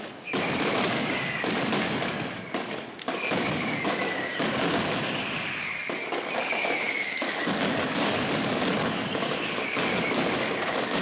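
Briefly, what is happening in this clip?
Mascletà firecracker barrage: strings of ground firecrackers exploding in rapid, continuous succession, loud throughout.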